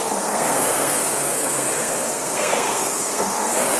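Concept2 indoor rower's air-resistance flywheel whirring steadily under continuous rowing, the whoosh swelling slightly with each drive.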